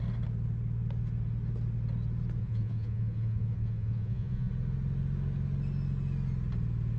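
Jeep Wrangler engine running steadily at low revs as it crawls through a narrow rock slot, a deep even hum with a few faint clicks.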